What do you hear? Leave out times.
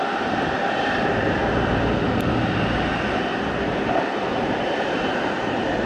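Airbus A330-243's Rolls-Royce Trent 700 turbofan engines running at low taxi thrust as the airliner taxis past: a steady jet hiss with a faint high whine.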